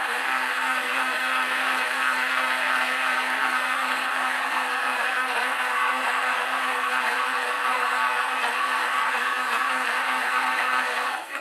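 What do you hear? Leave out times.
Carbide-tipped hole saw cutting into the hub of a grinder guard.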